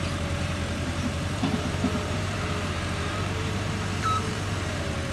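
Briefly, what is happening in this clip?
Caterpillar 216 skid steer loader's diesel engine running steadily, its pitch wavering as the machine works.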